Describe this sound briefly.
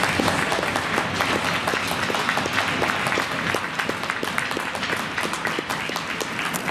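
Crowd applauding, with many quick claps overlapping.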